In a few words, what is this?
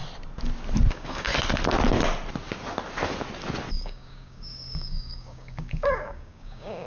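dog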